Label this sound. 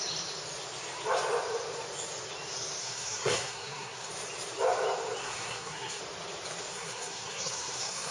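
insects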